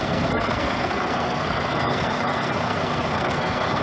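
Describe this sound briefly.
Diesel engine of a 2014 Freightliner road tractor running steadily at idle.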